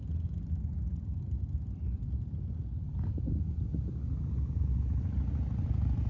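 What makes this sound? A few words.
motorcycle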